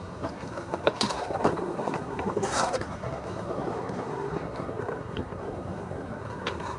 Sunday afternoon, former Tempelhof airport, skaters practising
(Sony PCM D50)
Germany, 20 October 2019